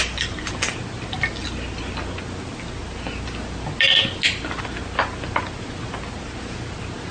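Scattered soft clicks and crackles from crab legs being picked apart by hand and eaten, with a louder cluster of cracks about three and a half seconds in.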